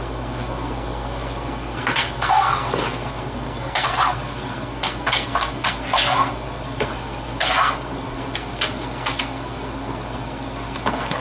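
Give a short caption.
Metal utensils and trays clinking and clattering during bakery prep work, in scattered clusters, over a steady low hum.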